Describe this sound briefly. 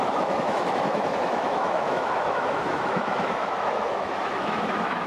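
Passenger coaches of a steam-hauled train rolling past at speed: a steady rushing rail noise with wheels clattering over the rail joints, easing a little as the last coach goes by.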